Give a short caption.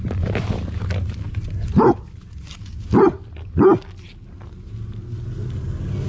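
Basset hound barking.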